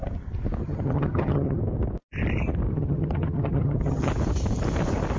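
Heavy wind buffeting the microphone as it moves along a road, a steady low rumble, cut off for an instant about two seconds in.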